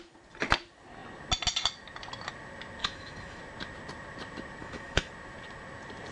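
Metal tools and parts being handled, with several sharp clinks and clicks in the first two seconds, then only a few faint ticks. A faint steady high-pitched hum runs underneath.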